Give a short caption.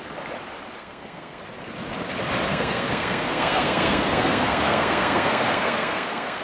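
Ocean surf.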